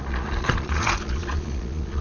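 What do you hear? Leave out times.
Scratchy rubbing and crunching of hands squeezing and bending soft cactus-shaped toys, in irregular bursts.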